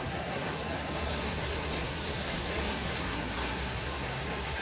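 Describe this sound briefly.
A Norfolk Southern diesel locomotive hauling a double-stack intermodal freight train, approaching and passing with a loud, steady low engine rumble and the clatter of rail cars.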